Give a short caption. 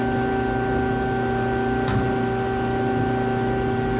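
Steady electrical hum made of several fixed tones.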